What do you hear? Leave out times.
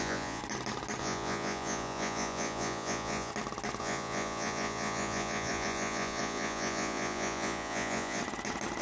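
Small brass single-cylinder model engine (Model M12) running steadily at idle, a quick, even train of sharp firing strokes that goes on without a break.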